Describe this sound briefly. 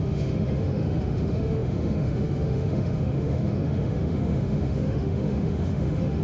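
Loud, steady low rumble of a Boeing 777's engines and airflow heard inside the passenger cabin, with no break. The right engine has failed: its front cowling is torn away and its core is on fire.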